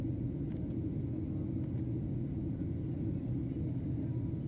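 Steady low rumble of an airliner's cabin noise from the engines, with no change in pitch or level.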